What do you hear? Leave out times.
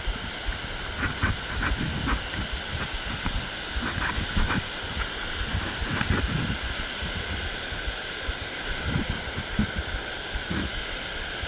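Steady rush of water pouring over a low-head dam spillway.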